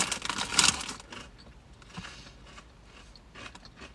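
A hand rummaging in a crinkly crisp packet while lattice-cut crisps are chewed with a crunch, loudest in the first second and a half, then a few faint crackles.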